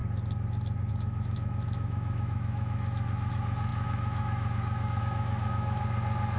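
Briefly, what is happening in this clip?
Canadian Pacific GE ES44AC diesel-electric locomotive with a GEVO-12 engine approaching and passing at the head of an empty coal train.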